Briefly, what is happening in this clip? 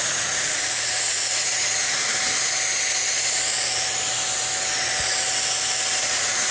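Wagner Flexio 5000 HVLP paint sprayer running and spraying paint: a steady hiss of air and spray over a constant motor tone, rising and falling slightly in level.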